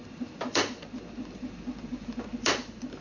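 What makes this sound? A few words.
clicks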